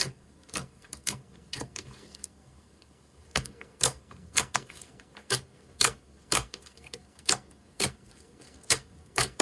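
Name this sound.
slime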